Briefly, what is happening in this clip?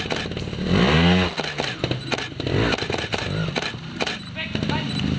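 Trials motorcycle engine blipped in short, sharp revs as it is ridden over rocks, each rev rising and falling.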